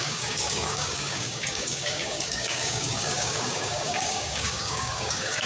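Hot oil sizzling with scattered crackles around black-eyed pea fritters (akara) frying in a shallow pan, while a slotted spoon turns them.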